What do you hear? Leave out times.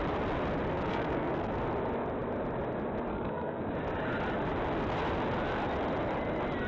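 Steady loud rush of wind over the microphone mixed with the rumble of a Georgia Scorcher train, a Bolliger & Mabillard stand-up steel roller coaster, running along its track.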